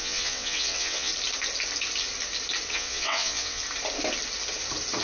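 Softened sliced onions frying in hot oil in a pot: a steady sizzle with scattered small crackles. A sharp knock comes about three seconds in, and a softer one a second later.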